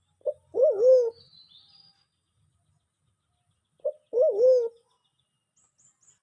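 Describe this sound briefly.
White-faced cuckoo-dove (Sulawesi black pigeon) calling.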